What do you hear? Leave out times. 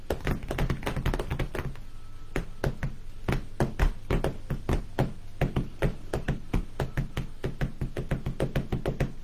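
Fingers tapping on the page of a spiral-bound sketchbook.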